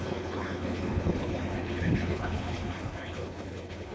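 Outdoor crowd ambience at a car show: distant voices over a steady low hum, with wind on the microphone. Two light knocks come about a second and two seconds in.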